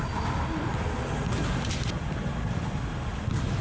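Volleyball rally: the ball is struck at the net right at the start, then a few more sharp knocks come around two seconds in and near the end, over a steady low rumble.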